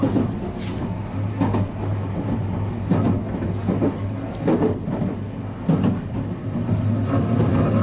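Meitetsu limited express train running at speed, heard inside a passenger car: a steady low hum and rumble from the running gear and wheels on the rail, broken by irregular knocks and clatters.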